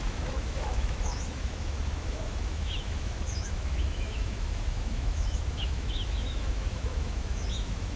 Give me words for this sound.
Stereo recording in a farm on iPhone SE with Zoom iQ5 and HandyRec. App.